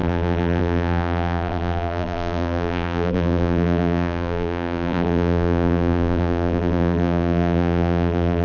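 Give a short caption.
Go-kart engine running.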